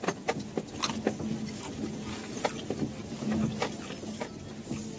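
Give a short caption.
Inside a Subaru Forester moving slowly over rough, snowy field ground: a faint low engine hum under many irregular sharp clicks and small knocks.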